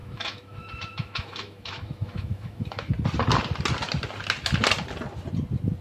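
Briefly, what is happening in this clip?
Clicking and rattling of an oven rack and a baking tray of roasting almonds being handled, the almonds shifted about by hand, over a faint steady hum.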